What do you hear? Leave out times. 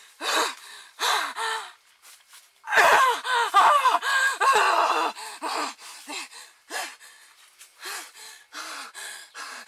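A woman's wordless vocalizing.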